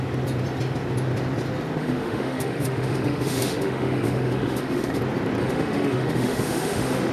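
A steady, low mechanical hum of a running engine or machine, with a few light metallic clicks from a spanner and screwdriver working the valve adjusting screws and locknuts on the cylinder head.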